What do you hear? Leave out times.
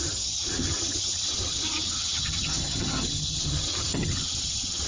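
Steady high-pitched chorus of insects, with a few soft low thumps scattered through it.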